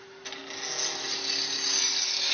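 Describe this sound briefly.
A turning tool cutting a small wood blank spinning on a lathe, in three passes.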